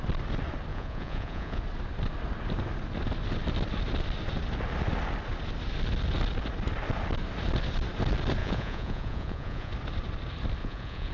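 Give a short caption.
Wind rushing over the camera microphone while riding an automatic scooter, with the scooter's engine and tyre noise running steadily underneath.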